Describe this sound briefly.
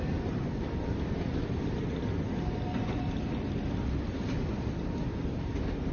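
Escalator running: a steady low mechanical rumble with faint scattered clicks.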